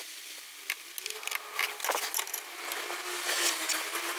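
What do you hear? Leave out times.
Light clicks of a steel ruler being set down and shifted on a small wooden block, and a mechanical pencil scratching on the wood.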